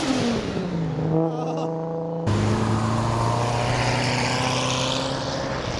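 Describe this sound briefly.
A Toyota Supra's engine revs up.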